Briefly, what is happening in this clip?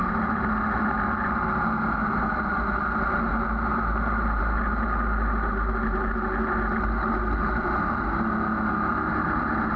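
Motorcycle engine running steadily while riding at road speed.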